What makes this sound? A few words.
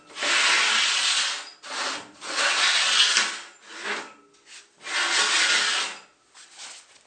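steel tube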